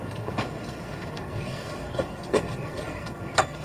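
Sailboat rigging and deck fittings clicking and creaking at irregular moments: a few sharp clicks and short squeaks over a faint low hum.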